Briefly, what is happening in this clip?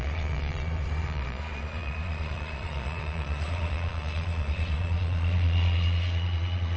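Passenger train passing over the rails, its wheels clicking at the rail joints and fading as it leaves.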